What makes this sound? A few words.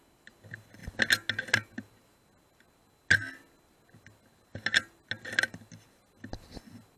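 air rifle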